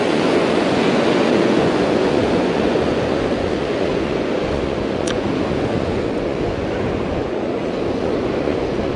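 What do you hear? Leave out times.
Steady rush of small surf waves breaking and washing up a shallow beach, mixed with wind on the microphone.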